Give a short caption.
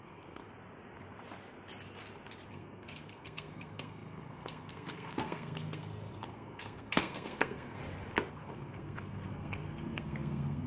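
Cardboard shipping box being opened by hand: a utility knife cutting the packing tape, the tape pulled away and the cardboard flaps bent open, heard as scattered sharp clicks, scrapes and crackles.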